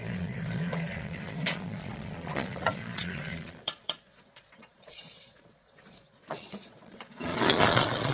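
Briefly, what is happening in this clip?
A motor runs steadily.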